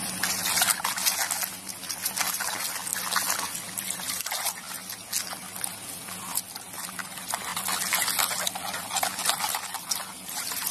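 Muddy water sloshing and splashing in a bucket as a hand swishes and scrubs toy excavators and trucks in it, in irregular bursts, over a faint steady hum.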